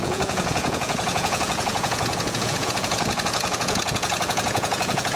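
Engine of a long wooden boat running under way, a loud, rapid, steady pulsing.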